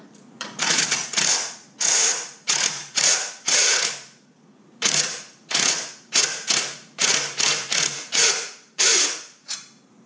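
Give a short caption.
Cordless drill with a step drill bit cutting through a thin metal panel held in a vise, widening a pilot hole for a 5/8-inch grommet. There is a short run.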